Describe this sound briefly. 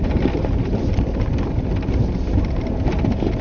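A Jeep Wrangler JK driving along a rough dirt track, heard from inside the cab: the engine runs with tyre and road noise, a steady low rumble.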